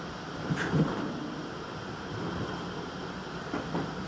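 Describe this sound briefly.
Tobu 30000-series electric train running, heard from inside the driver's cab: a steady rumble of wheels on rail.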